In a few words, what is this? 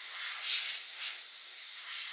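aerosol spray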